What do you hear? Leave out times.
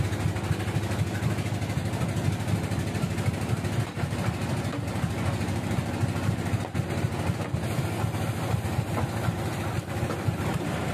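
Sawmill's stationary engine running steadily, a low rumble that stays even throughout, driving the saw through V-belts and a large pulley.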